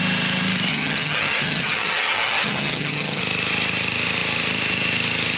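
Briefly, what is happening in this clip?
Electric demolition breaker hammering into the old concrete footing of a fence post.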